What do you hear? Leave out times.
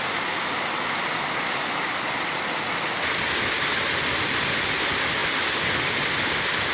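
Water spilling over a low concrete weir: a steady rushing splash of falling water.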